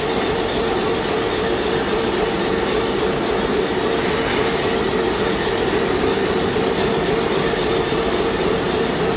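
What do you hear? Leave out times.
Class 455 electric multiple unit standing at the platform, humming steadily with a constant drone.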